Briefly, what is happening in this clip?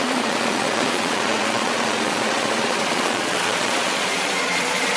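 Freshly rebuilt Studebaker 289 V8 running just after its first start on the choke.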